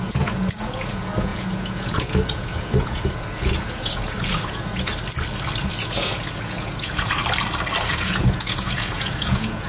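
Tap water running into a metal pot in a stainless-steel sink while hands rub and rinse raw chops, with irregular splashes and sloshes of water.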